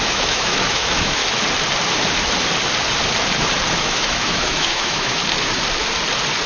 Nowe Warpno, Polska - sound of fountain